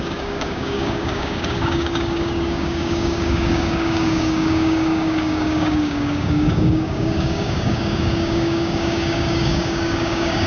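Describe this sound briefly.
Volvo EC210B excavator's diesel engine running steadily under working load, its tone dipping in pitch briefly a few times.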